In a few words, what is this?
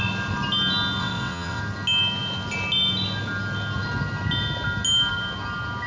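wind chime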